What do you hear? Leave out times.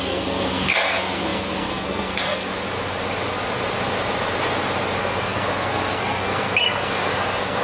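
Diesel engine of an excavator running steadily at idle.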